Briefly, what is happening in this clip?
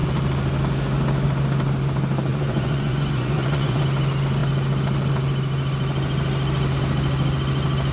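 Helicopter in flight heard from inside the cabin: a loud, steady drone with a strong low hum that holds unchanged throughout.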